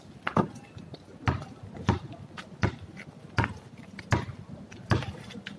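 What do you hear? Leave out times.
Basketball bouncing on a concrete court.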